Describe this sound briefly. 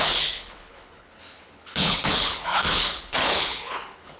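Strikes landing on a hanging heavy bag: sharp thuds in quick combinations of two or three hits, five combinations with pauses between them, each trailing off in a brief rattle and echo.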